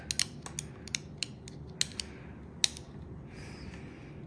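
Small wrench clicking about ten times in quick, uneven ticks as it works the flare nut of a hydraulic brake hose at a Shimano Dura-Ace brake shifter, the last click the loudest, followed by a brief soft rustle.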